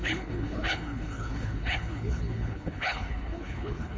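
A dog yipping: four short, high, falling calls, irregularly spaced over about three seconds, with voices and a low steady rumble behind.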